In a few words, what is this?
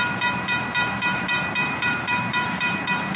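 crossing bell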